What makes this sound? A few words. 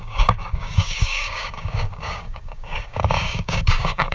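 camera handling noise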